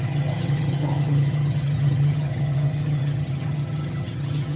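A motor vehicle's engine running steadily, a low hum with a fine rapid pulse that comes up sharply at the start and holds.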